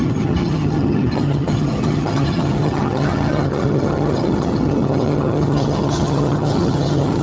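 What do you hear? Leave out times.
Passenger express train running, heard from aboard a coach: a steady rumble of the running gear with the wheels clacking over the rail joints.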